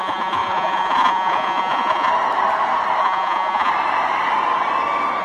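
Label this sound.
crowd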